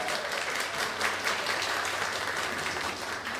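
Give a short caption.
Audience applauding.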